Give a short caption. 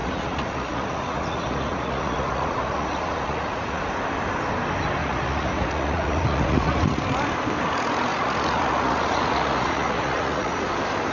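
Steady airport apron background noise, a distant even hum from the parked jet and ground traffic.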